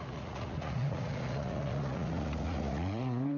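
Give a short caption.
Rally car engines at full throttle on a gravel stage.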